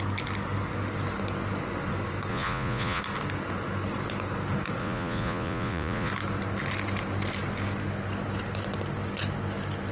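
Domestic cat eating from a plastic tub: irregular small clicks and crunches of chewing, over a steady low hum.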